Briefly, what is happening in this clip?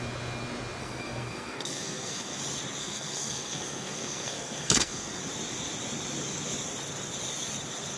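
TIG welding arc hissing steadily on steel.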